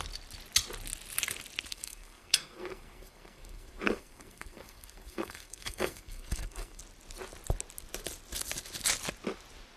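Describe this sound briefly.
Close-miked crunching and chewing of syrup-coated potato chips: many irregular crisp crunches, one bite after another.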